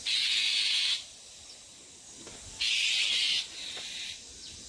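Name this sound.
shrike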